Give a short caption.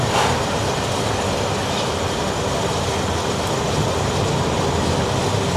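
Steady low background rumble.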